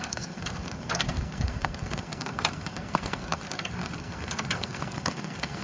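Light rain: scattered raindrops tapping, many sharp irregular ticks over a soft hiss.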